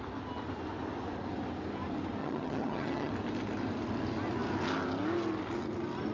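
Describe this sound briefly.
A pack of winged sprint cars with V8 engines running on track, the engine pitch wavering up and down as the cars circle.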